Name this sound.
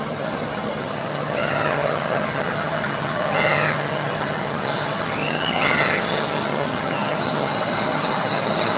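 crow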